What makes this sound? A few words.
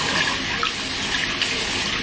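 washing machine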